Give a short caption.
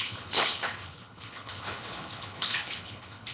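Utility knife and metal scraper cutting and scraping at loose paper joint tape on a plasterboard ceiling, in short scratchy strokes.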